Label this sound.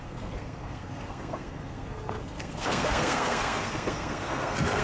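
kayak splashing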